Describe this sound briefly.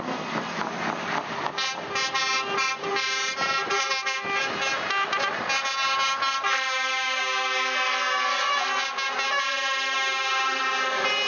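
A convoy of lorries passing below, their drivers sounding truck horns almost without a break. Several horns of different pitches overlap and change, over the steady noise of engines and tyres.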